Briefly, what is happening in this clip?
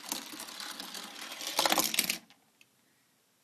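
Hot Wheels Car Wash plastic playset being worked by hand, with die-cast cars: a few light plastic clicks.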